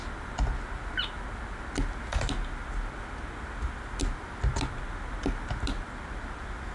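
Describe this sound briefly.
Scattered single keystrokes on a computer keyboard: a dozen or so soft, separate clicks at an unhurried, irregular pace.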